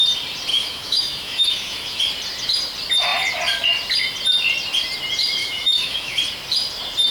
Bird calls, Early morning, Chicken sounds, Frogs sound
Zoom H2n MS+XY